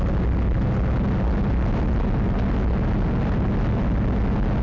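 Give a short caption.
Monster truck's engine running loud and steady as it drives, heard from inside the cab, the recording overloaded and distorted.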